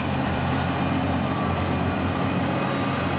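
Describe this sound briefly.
Large hydraulic mining excavator's diesel engine running steadily under load as it digs into a pile of broken rock, a deep, even drone.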